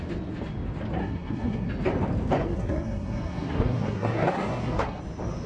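Open-top freight wagons rolling slowly along the track, steel wheels clacking and clanking over the rail joints. There are two sharp knocks about two and two and a half seconds in, and a louder burst of metallic wheel-on-rail noise around four and a half seconds in.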